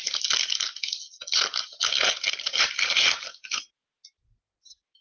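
Wrapper of a hockey card pack crinkling and tearing as it is ripped open: a run of crackly rustles that stops about three and a half seconds in, followed by a few faint ticks.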